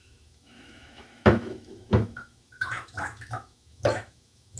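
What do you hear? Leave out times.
Water splashing and dripping at a bathroom sink: a string of short splashes, with one longer, louder splash late on.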